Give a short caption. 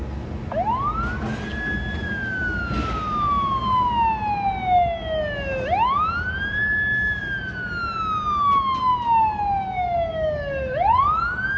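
Fire department emergency vehicle's siren on wail.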